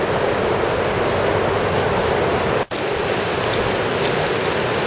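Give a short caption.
Steady rush of a wide, shallow river flowing past and under a low concrete bridge.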